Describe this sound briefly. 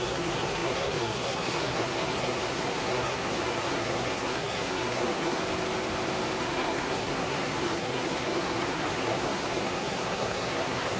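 Steady machinery hum: several held tones over a constant loud hiss, with no breaks.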